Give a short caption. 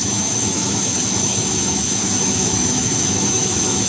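Kitchen towel paper production line machinery running: a steady high-pitched motor whine over a low hum.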